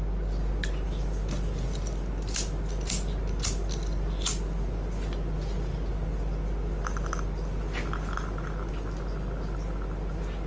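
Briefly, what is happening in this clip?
A tin can handled and turned over in the hands.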